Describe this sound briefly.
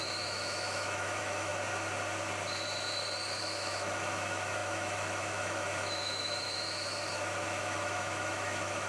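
Bridgeport milling machine spindle running steadily with a 3/8 in end mill plunge-cutting a cast iron piston.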